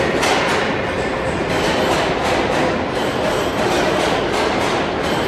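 An R188 subway train pulling into the platform, its wheels clattering over the rail joints in a steady run of clicks. A faint high whine rises near the end.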